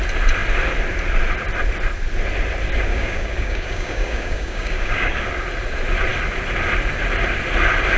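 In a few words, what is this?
wind noise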